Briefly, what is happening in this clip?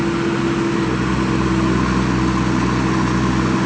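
JCB backhoe loader's diesel engine running steadily as the machine works.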